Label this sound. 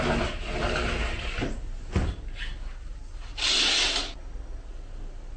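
sliding window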